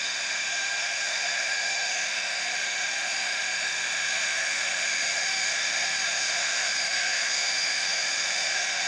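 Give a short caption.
Motor scooter engine running steadily while riding at cruising speed, a high-pitched whine over road and wind noise, picked up close to the scooter's own handlebars.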